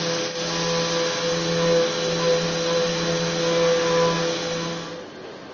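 Optimum F150 CNC milling machine cutting a metal block: a steady spindle whine with several held tones over the hiss of the cut, and a sharp tick just under half a second in. The cutting sound stops abruptly about four and a half seconds in, leaving a much quieter hum.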